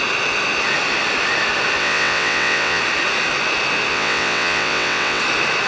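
Hot air rework station blowing steadily onto a surface-mount chip being reflowed onto a circuit board: an even hiss of air with a thin high whine on top.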